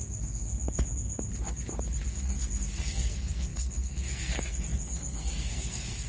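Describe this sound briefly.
Insects, likely crickets, trilling in one steady high-pitched tone over a low background rumble.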